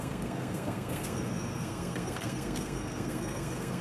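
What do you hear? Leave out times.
A motor vehicle engine running steadily in the street.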